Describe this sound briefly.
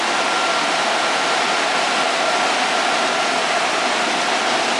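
Small wheat flour mill machinery running: roller mills and the air pipes and cyclones of the mill give a steady, dense rush of noise with a constant high whine over it.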